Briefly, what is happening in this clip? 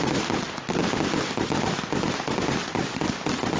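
Aerial fireworks firing in rapid succession.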